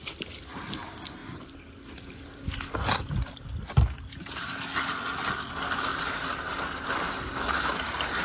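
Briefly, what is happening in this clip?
Water from a garden hose pouring onto ice cubes in a plastic cooler.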